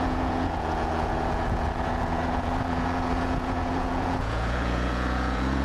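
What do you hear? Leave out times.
BMW GS boxer-twin motorcycle running at highway speed, engine drone mixed with wind and the loud hum of knobby Michelin Anakee Wild 50/50 tyres on tarmac.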